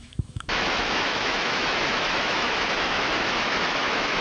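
A faint click, then a steady hiss of static noise that starts abruptly under a second in and cuts off suddenly at the end.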